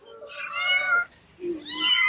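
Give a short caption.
Hungry kittens meowing for food, about three drawn-out, wavering cries in a row.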